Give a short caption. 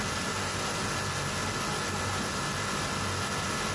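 Brother two-needle industrial sewing machine running steadily as it topstitches a fabric band, against the hum of other sewing machines in the workroom.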